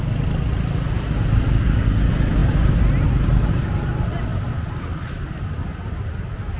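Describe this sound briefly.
City street traffic.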